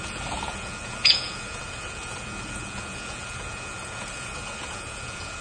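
A single short, sharp bird chip, a quick downward-sliding note, about half a second in, over steady background noise.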